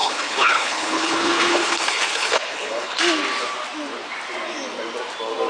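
Young children's voices at play, faint and intermittent, with a few light clicks and knocks and one sharper click about two and a half seconds in.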